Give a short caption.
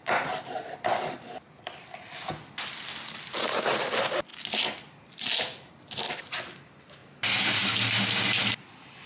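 Kitchen handling sounds in quick succession: glass meal-prep boxes clinking and knocking as they are set on a stone worktop, and a plastic packet of vegetable rice rustling as it is tipped into them.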